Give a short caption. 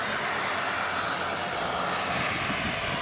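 Peppercorn A1 Pacific steam locomotive 60163 Tornado working its train as it approaches and passes. Its exhaust and running noise make a loud, steady, continuous rush that grows a little fuller as it nears.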